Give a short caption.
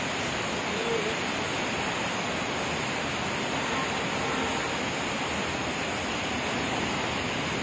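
Dudhsagar Falls in full flow: a loud, steady rush of falling water with no breaks.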